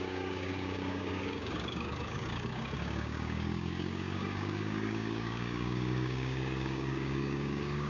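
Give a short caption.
Tractor diesel engines running hard under full load in a tug-of-war pull; after a brief unsteady patch.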